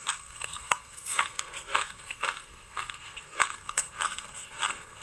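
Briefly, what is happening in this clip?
Close-miked crunching of a mouthful of dry sesame seeds being chewed: a dense, continuous run of small crisp crackles and clicks.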